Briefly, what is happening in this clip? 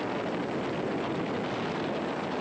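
Steady rushing noise of a motor launch running alongside the racing shells, mixed with wind buffeting the microphone.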